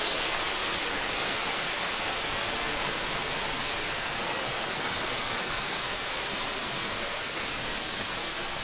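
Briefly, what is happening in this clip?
Steady rush of flowing river water, with a few faint high chirps over it.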